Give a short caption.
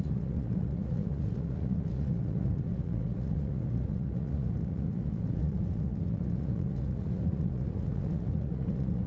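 Steady low rumble and whir of a jetfoil's gas-turbine waterjet propulsion, heard inside the passenger cabin while the craft cruises at speed.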